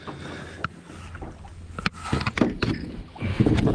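Jacket fabric rustling and bumping against a chest-worn camera, with a few sharp clicks, louder in the second half, over a steady low hum.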